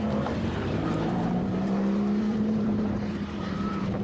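Chevrolet Camaro SS V8 held at high, fairly steady revs while the rear tyres spin in a smoking donut, with the engine note dipping briefly near the end.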